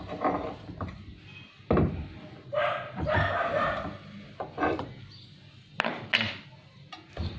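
A few sharp knocks as the cutter arbor is tapped up into the spindle of a Powerbor PB100E magnetic drill to seat it tight.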